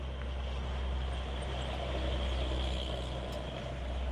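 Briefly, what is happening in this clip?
Heavy truck traffic on a hill road.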